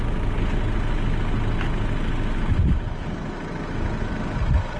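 Honda Civic engine idling steadily, with a dull thump about three seconds in and another near the end.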